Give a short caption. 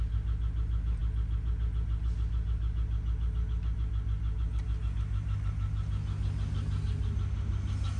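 A 2007 Chevy Silverado's 4.8 L V8 idling, with a constant, rapid, even tick that keeps time with engine speed. The owner takes the tick for a valve-train fault, a suspected bad lifter.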